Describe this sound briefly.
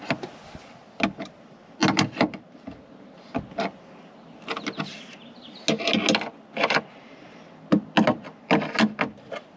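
Irregular knocks, clunks and clatter of wood and hardware being handled while a shelf is fitted, with a few short mechanical bursts.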